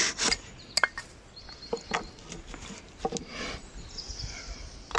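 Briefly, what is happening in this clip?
Bow drill in use.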